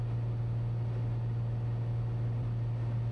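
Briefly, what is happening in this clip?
Cessna 182's engine and propeller droning in level cruise, heard from inside the cabin: a steady low hum over an even rush of air noise.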